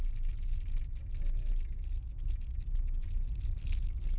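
Low, steady rumble of a car driving over a block-paved street, heard from inside the car, with many small knocks and rattles from the tyres on the paving stones.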